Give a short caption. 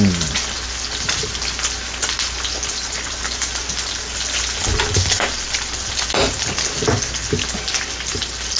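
Pork belly slices sizzling in a frying pan, a steady hiss with fat crackling and popping.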